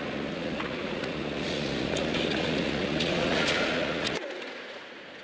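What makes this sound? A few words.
tennis ball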